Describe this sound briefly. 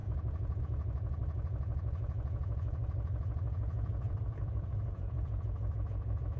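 Beko AquaTech front-loading washing machine running with a heavy hoodie inside: a steady low rumble that throbs rhythmically with the turning drum.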